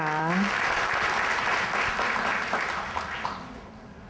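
Audience applause, a dense patter of clapping that dies away steadily over about three seconds.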